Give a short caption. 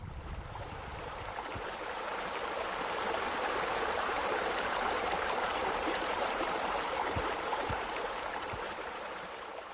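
Steady rush of running water.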